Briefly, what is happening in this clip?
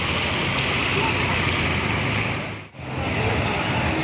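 Steady hiss of rain and traffic on a wet road, with a low engine hum underneath.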